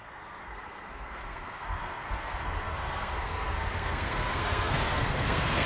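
EP20 electric locomotive hauling Talgo Strizh coaches approaching at high speed: a rush of wheels on rails that grows steadily louder as the train nears, reaching full loudness as it arrives near the end.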